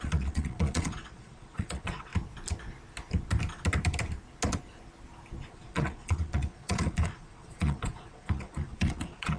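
Typing on a computer keyboard: irregular runs of keystrokes with short pauses, the longest about halfway through.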